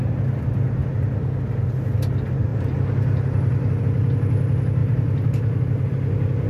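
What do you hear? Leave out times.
Inside the cab of a diesel truck cruising at highway speed: a steady low engine drone with road and wind noise, loud and unchanging.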